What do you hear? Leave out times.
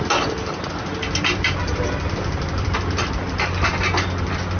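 Metal parts of a chrome motorcycle exhaust silencer and pipe being handled and fitted.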